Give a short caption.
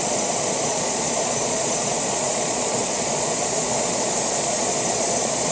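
Homemade Kamps-design gas turbine running on kerosene.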